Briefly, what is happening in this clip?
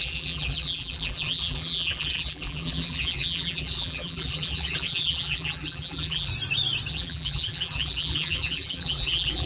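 A group of white-eyes (pleci) chirping and twittering without pause, a dense chorus of quick, high, downward-sweeping notes, over a steady low hum.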